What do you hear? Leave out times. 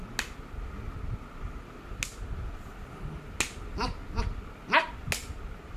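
Beagle puppy making short, high yips and squeaks while playfully mouthing, with sharp clicks scattered throughout and a low rubbing rumble.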